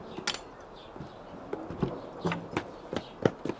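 A boy's footsteps on a stony dirt path: irregular knocking steps, a few a second, coming faster near the end.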